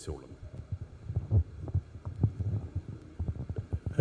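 A pause in a man's amplified speech: faint, irregular low thumps and murmur, with a low hum under them.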